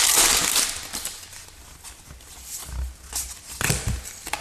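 Trading cards being handled on a table during a box break: a couple of sharp clicks at the start, then mostly quiet with soft knocks about three and four seconds in.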